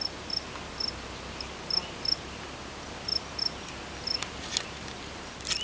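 A cricket chirping faintly: short, high chirps at one pitch, about a dozen, spaced unevenly. A few small clicks come near the end.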